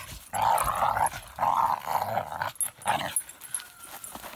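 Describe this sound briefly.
Dogs playing together.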